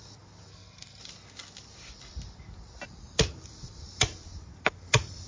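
Chef's knife knocking against a bamboo cutting board while cutting garlic cloves: about five sharp knocks in the second half.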